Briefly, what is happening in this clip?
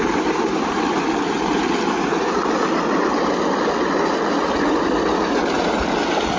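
Heavy, steady rush of water pouring from a 5-inch pump delivery pipe into a concrete tank.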